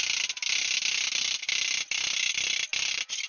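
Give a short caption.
Rapid, dense ratchet-like clatter broken by many short gaps, from hand-bending the flange of an aluminum sheet with a hand seamer.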